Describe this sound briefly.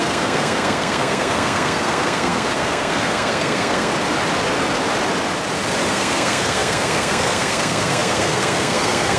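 Glacier-fed meltwater rushing in a waterfall and white-water river rapids: a loud, steady rush of water.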